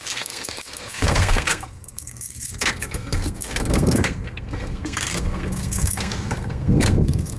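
A ring of keys jangling and clicking against the lock as a key is worked in a keypad deadbolt to lock the door. Three dull thumps come about half a second in, near the middle and near the end.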